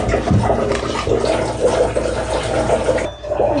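Metal spoon scooping thick red seasoning sauce out of a stainless steel bowl and onto chopped potatoes and vegetables in a frying pan: wet scraping and spooning.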